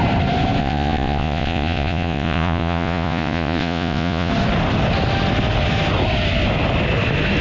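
FPV racing drone's brushless motors and propellers whining as heard from the onboard camera, with wind rushing over the microphone. The whine drops in pitch right at the start as the throttle eases, holds mostly steady, and dips again near the end.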